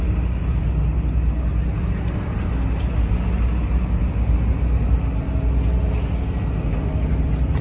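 A diesel truck engine idling steadily, a low, even sound with no change in speed.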